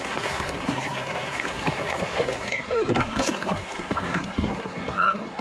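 Inflatable drift raft on a river: an even wash of moving water, then from about two and a half seconds in, knocks and a few short creaks from the oars in their oarlocks as the raft is rowed.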